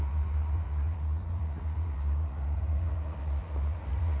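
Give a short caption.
Heavy diesel earthmoving machinery running under load, a deep steady engine rumble.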